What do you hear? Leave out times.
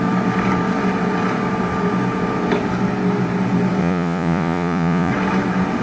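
A steady hum with a few held tones over a constant hiss, unchanging throughout.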